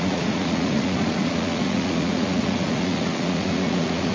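Steady mechanical drone: a low hum under an even hiss, holding a constant level with no starts or stops.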